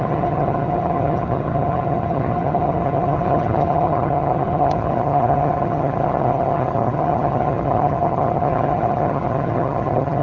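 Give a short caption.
Steady road and engine noise heard from inside a vehicle driving at highway speed, with a constant whining tone over it.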